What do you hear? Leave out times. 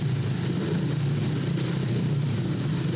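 Speedway motorcycles' single-cylinder engines running, a loud, steady din with no break.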